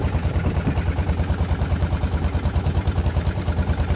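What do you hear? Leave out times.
Small fishing boat's motor running steadily, with a loud, even fast throb and a wash of noise above it.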